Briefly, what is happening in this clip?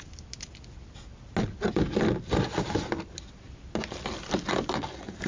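Hands handling a small plastic Spider-Man figure, its clear plastic stand and plastic wrapping.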